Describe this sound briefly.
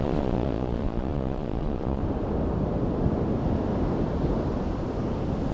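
Wind buffeting the microphone over the steady wash of surf on a sandy beach, a low, rumbling noise that swells and eases gently.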